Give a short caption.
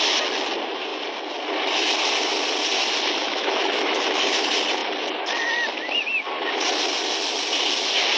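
Battle din on an old, narrow-range film soundtrack: galloping cavalry and gunfire blend into a dense, continuous rush of noise that swells and dips.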